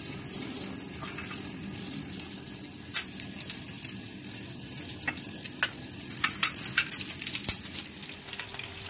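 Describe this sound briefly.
Oil sizzling and crackling as breadcrumb-coated croquettes shallow-fry in a pan.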